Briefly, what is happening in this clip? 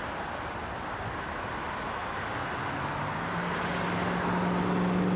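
Steady rolling rumble of a loaded coal train's hopper cars passing on the rails, mixed with city traffic noise.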